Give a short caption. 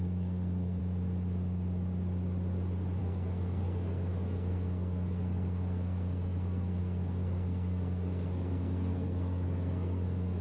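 Bombardier Dash 8 Q400 turboprop's Pratt & Whitney PW150A engines and six-blade propellers, heard from a cabin window seat beside the propeller: a loud, steady low drone while the aircraft climbs after takeoff.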